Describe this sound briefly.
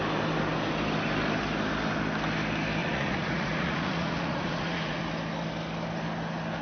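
Heavy-haulage Kenworth K200 trucks' diesel engines and tyres passing and drawing away, the sound fading steadily.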